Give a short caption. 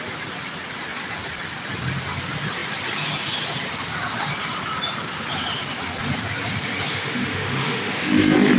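Road traffic on a busy, jammed city street: a steady wash of engine and tyre noise.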